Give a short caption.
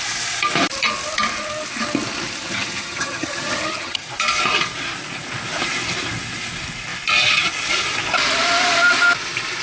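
Turnip pieces frying in oil and spice paste in an aluminium pot, a steady sizzle, with a metal spatula clinking and scraping against the pot as they are stirred.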